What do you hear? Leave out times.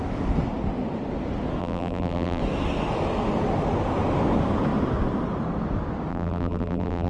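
Steady noise of road traffic, swelling and easing as vehicles pass.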